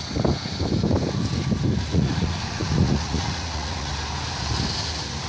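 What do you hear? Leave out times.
Wind buffeting the microphone in irregular low gusts over a steady hiss, with a car running close by on the glazed ice.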